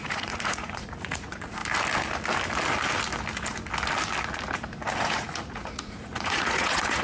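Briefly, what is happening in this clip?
Plastic bag crinkling in gloved hands as thick jerk seasoning paste is squeezed and shaken out of it, in several rustling bursts.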